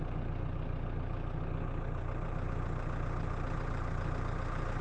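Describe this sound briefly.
Telehandler's diesel engine running steadily.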